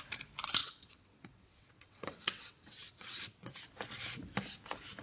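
Craft knife blade cutting through glued polystyrene foam balls in a series of short scraping strokes, starting about one and a half seconds in. A sharp tap just under half a second in is the loudest moment.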